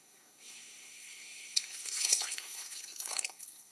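Water being poured into a cooking pot already full of liquid, splashing as it lands. The pour starts about half a second in, with a few louder splashes in the middle.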